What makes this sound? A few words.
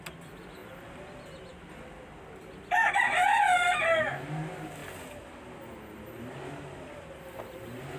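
rooster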